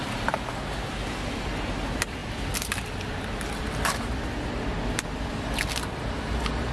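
Eggs cracked one after another onto batter in egg-bread griddle molds: sharp shell cracks about once a second, over a steady low rumble.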